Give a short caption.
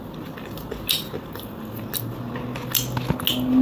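Close-miked biting and chewing of dry white edible clay: scattered crisp crunches and clicks, with a few louder bites standing out.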